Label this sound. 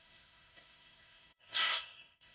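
klipspringer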